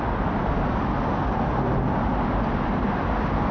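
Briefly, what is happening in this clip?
Steady road traffic noise.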